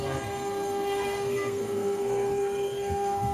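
CNC router spindle running with a steady high-pitched whine, its 2 mm ball-nose bit taking a finishing pass through a pine board.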